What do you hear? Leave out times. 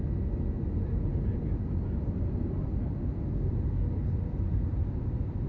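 Airbus A321 cabin noise on final approach, heard from a window seat over the wing: a steady low rumble of the jet engines and rushing air, with a faint steady whine above it.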